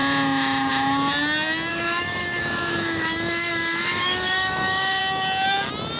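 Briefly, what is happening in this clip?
Dremel rotary tool with an orange abrasive bit grinding through a plastic kayak deck, opening and smoothing a ring of drilled holes into a hatch cut-out.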